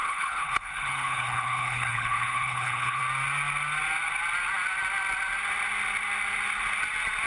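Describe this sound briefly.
Rotax Max 125cc two-stroke kart engine at racing revs, heard from on board the kart. Its pitch keeps falling and climbing as the revs drop and pick up again.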